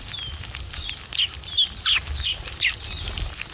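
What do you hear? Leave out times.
A feeding flock of red-billed queleas chirps in short, rapid, high calls.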